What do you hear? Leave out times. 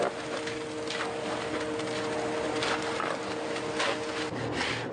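Shovel and rake scraping and pushing wet concrete in a wooden form, in repeated short swishes, as concrete slides off a concrete truck's chute. The truck's engine runs steadily underneath.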